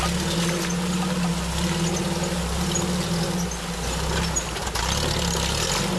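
An engine running steadily, its low hum swelling and dipping a little.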